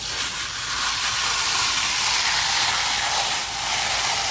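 Adhesive silk-screen transfer being peeled slowly off a T-shirt: a soft, continuous hiss of the sticky stencil pulling away from the fabric. It builds over the first couple of seconds and eases off near the end.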